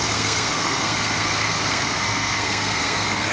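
Large diesel coach engine idling: a steady low hum under an even hiss, unchanging throughout.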